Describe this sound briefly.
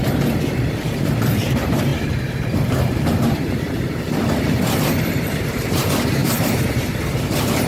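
A long freight train of tank wagons passing close by, its wheels rumbling and clattering steadily on the rails with many sharp clicks.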